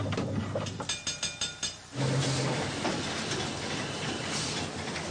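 A quick run of about six ringing metallic clanks from a ship's engine-order telegraph being swung. About two seconds in, a steam engine starts running with a steady hiss and a mechanical clatter.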